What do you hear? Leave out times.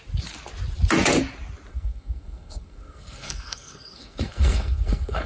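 After a near-silent start, a few irregular wooden knocks and thuds.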